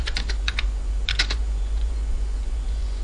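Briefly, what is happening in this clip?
Typing on a computer keyboard: faint keystroke clicks in several quick runs, with short pauses between them.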